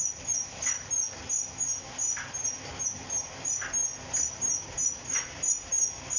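Roll lamination machine running, with a short high squeak repeating evenly about three times a second and a fainter tick about every second and a half, over a low running hum; the squeaking stops just before the end.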